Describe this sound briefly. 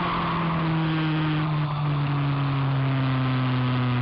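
Onboard sound of a vehicle lapping a race track.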